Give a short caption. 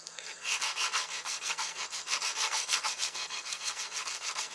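Steel awl point, forged from rebar, scraped quickly back and forth on wet-dry sandpaper laid on a wooden board.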